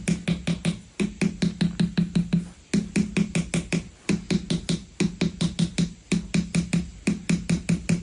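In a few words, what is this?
tapping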